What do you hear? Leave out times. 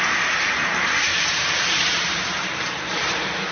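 Handheld shower head spraying water over a bath's taps and tub, the water drumming on the surfaces and running down the drain. The hiss swells and fades as the spray is moved around, with a faint low hum underneath.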